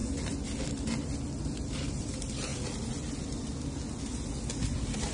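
Skewered meat cubes sizzling over hot charcoal, with faint crackles from the coals and dripping fat, over a steady low rumble. The sound cuts off suddenly at the very end.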